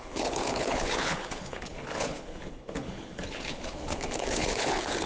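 Insulated food-delivery bag being opened and rummaged by hand: the nylon fabric rustles, the foil-lined insulation crinkles, and small clicks and knocks come as a food package is pulled out.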